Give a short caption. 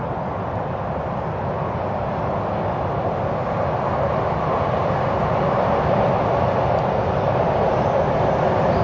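Container freight train rolling across a steel truss railway bridge: a steady rumble and rush of wheels on rail that grows slowly louder as it approaches.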